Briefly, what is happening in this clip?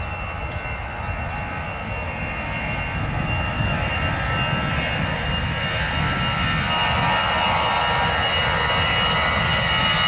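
Jet engines of an easyJet Airbus A320-family airliner moving along the runway, growing louder as it comes closer and passes.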